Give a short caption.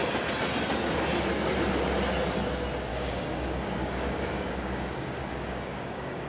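A train rolling away on the mainline, its wheels running on the rails.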